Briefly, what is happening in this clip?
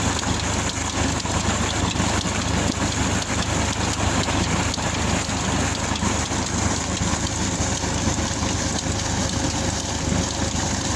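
Thick jet of water gushing from a tubewell's discharge pipe and splashing into a channel, a steady rushing, splashing noise, with the tractor engine that drives the belt-driven pump running underneath.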